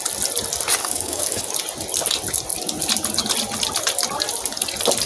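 Water running from an outdoor standpipe tap and splashing onto the ground as hands are rinsed under the stream, with irregular small splashes.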